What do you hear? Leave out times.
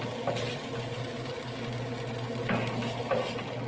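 Wooden spatula scraping and knocking against a non-stick frying pan.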